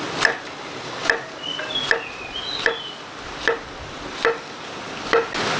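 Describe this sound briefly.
Kitchen knife slicing pisang raja bananas on a wooden chopping board.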